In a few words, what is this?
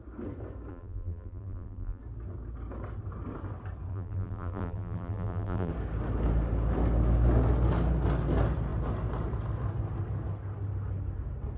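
wind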